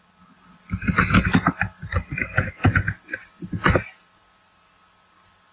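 Typing on a computer keyboard: a quick run of key clicks, starting about half a second in and stopping about three and a half seconds in.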